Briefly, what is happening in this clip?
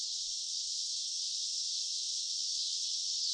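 Cicada chorus: a dense, steady high-pitched buzz that swells in, holds.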